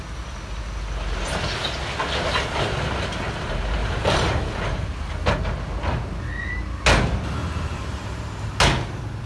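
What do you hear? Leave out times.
Heavy diesel earthmoving machinery running steadily with a low rumble, with scattered knocks and clanks.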